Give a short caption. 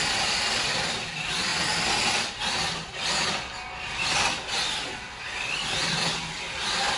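WPL D12 RC kei truck's small electric motor and drivetrain whining as it drives and drifts on a hardwood floor, its tyres scrubbing on the wood.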